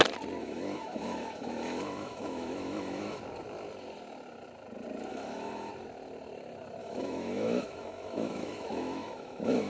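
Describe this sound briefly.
Yamaha dirt bike engine heard from on the bike, its revs rising and falling with the throttle.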